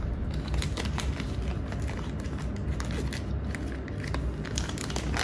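Small clear plastic bags crinkling as they are handled, a run of faint crackles that grows busier near the end.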